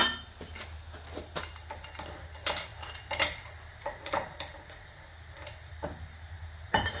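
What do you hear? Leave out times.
Scattered metallic clinks and clanks of a wrench tool and steel cheater pipe handled against a John Deere hydraulic cylinder while its gland nut is tightened.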